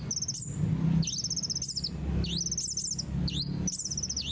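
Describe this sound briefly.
Sunbirds (kolibri) chirping and twittering in the treetops: rapid, high-pitched chirps that sweep downward, repeated continuously with short trills, over a low steady rumble.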